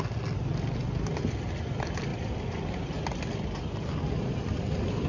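Street ambience dominated by a steady low engine hum of passing motor traffic, with a few light clicks as a metal spoon scoops through a steel tray of fried peanuts.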